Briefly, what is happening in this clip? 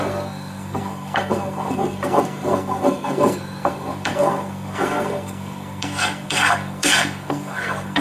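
Wooden spoon scraping around the bottom and sides of a metal pot as yogurt is stirred, in repeated rasping strokes.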